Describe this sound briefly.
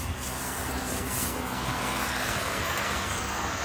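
Jeep Wrangler 4xe idling steadily, a constant low hum under an even outdoor hiss of wind and traffic.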